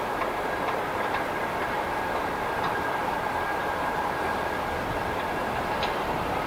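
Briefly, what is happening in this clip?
New York City subway train running on a steel elevated structure, a continuous rumble with faint clicks of wheels over rail joints.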